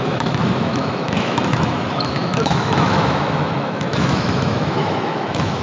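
Volleyballs being spiked and slapping onto the court floor during a spiking warm-up, many sharp hits and bounces in irregular succession over a dense background hubbub in a large indoor sports hall.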